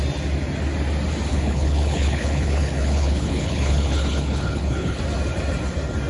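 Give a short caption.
Union Pacific auto-rack freight train rolling past at speed over a grade crossing.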